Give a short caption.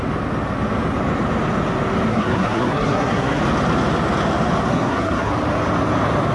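Class 43 HST power car's diesel engine pulling a train away.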